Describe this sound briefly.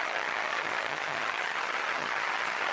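A studio audience applauding steadily, with some cheering voices mixed in.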